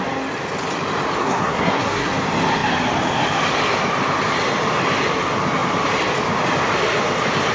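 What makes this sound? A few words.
train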